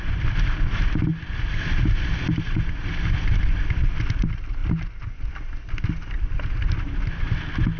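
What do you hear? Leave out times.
Wind buffeting a helmet-mounted camera's microphone as a mountain bike rides fast down a dirt singletrack, with frequent sharp rattles and knocks as the bike jolts over bumps.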